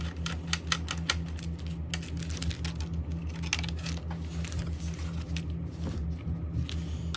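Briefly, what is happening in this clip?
Precision screwdriver turning small screws out of a 2013 Mac Pro board assembly: many irregular light clicks and ticks of the metal bit and screws, over a steady low hum.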